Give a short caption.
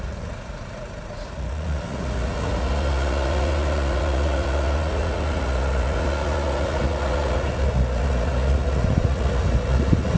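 Boatyard travel lift's engine idling steadily.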